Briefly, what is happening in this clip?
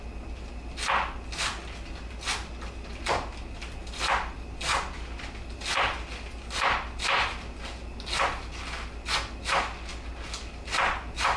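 Knife chopping vegetables on a cutting board.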